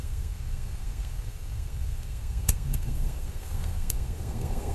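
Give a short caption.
A few faint, sharp clicks of small jewelry pliers on a thin wire loop and beads as the loop is worked closed, over quiet room tone.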